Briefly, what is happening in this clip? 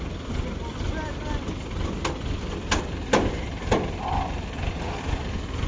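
Rice combine harvester's engine running steadily while grain is unloaded into sacks.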